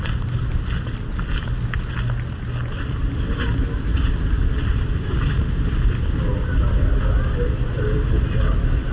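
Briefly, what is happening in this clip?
Wind buffeting the microphone in gusts.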